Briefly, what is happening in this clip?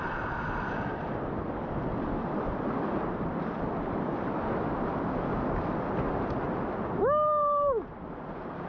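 Whitewater rapid rushing and splashing around a kayak as it rides through a wave train.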